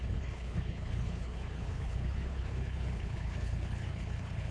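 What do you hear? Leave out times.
Thwaites Mach 201 one-tonne mini dumper's diesel engine running as the machine is driven.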